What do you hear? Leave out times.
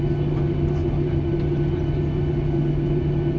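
Boeing 737's CFM56 jet engines heard from inside the cabin, running steadily.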